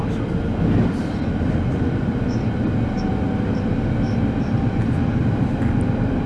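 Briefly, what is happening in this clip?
Berlin S-Bahn Class 481 electric trains running past close by: a steady rumble of wheels on rail, with a faint steady whine and a few short clicks.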